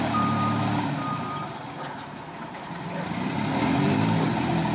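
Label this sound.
forklift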